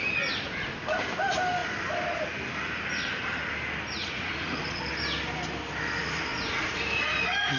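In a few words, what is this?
rooster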